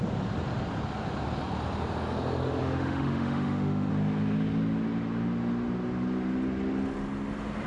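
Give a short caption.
Car driving: steady tyre and road noise.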